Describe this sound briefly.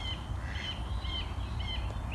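Small songbirds singing in phrases of rapid repeated notes.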